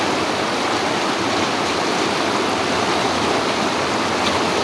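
A shallow, fast mountain river running over rocks in riffles, heard as a steady wash of water noise.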